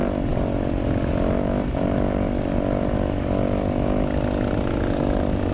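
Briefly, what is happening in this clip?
Dirt bike engine running steadily at riding speed, heard from on the bike, with wind rush on the microphone.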